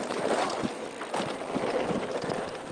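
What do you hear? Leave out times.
Norco Truax hardtail mountain bike rolling fast down a loose dirt-and-gravel trail: steady tyre noise on the gravel, with frequent rattles and knocks from the bike over bumps.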